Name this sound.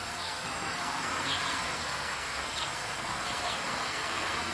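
insects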